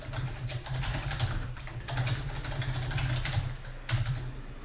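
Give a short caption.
Computer keyboard typing: a run of faint, irregular keystrokes with a couple of brief pauses.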